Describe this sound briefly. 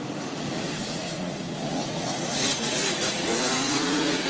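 A pack of dirt track racing motorcycles running hard, many engine notes rising and falling over one another as the field comes round the track.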